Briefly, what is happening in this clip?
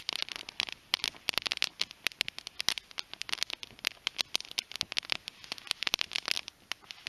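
Small teepee fire of split green western red cedar heartwood crackling as it catches, a dense irregular run of sharp snaps and pops.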